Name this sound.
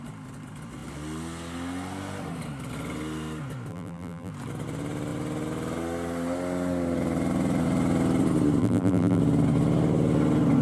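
snowmobile engine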